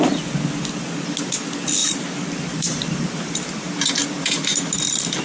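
Ratchet wrench clicking in short, irregular runs while adjusting the clamp bolts on an Alaskan chainsaw mill's aluminum height posts. The clicks are single and spaced at first and come in a quick cluster about three and a half seconds in.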